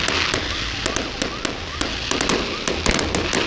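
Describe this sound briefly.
Fireworks display.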